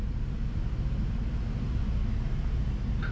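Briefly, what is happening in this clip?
The yacht's twin engines running steadily at low speed, a low rumble heard from the helm while the boat is turned with the engines split, one forward and one in reverse.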